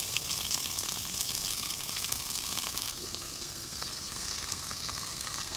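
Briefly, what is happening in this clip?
A whole snake frying in a pan over a wood fire: a steady sizzling hiss.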